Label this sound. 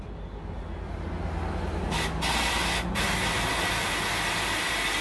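compressed air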